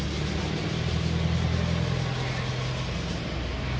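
An engine running steadily at idle: a constant low hum that swells slightly partway through.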